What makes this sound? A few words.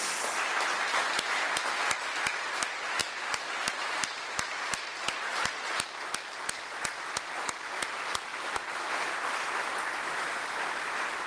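applause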